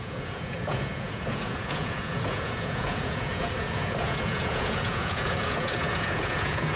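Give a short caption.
A Pacific Electric interurban trolley car approaching and passing close by, growing louder, its wheels clicking over the rail joints.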